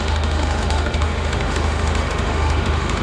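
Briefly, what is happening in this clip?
Farm tractor engine running steadily at a low, even speed, a constant low hum with no change in pitch.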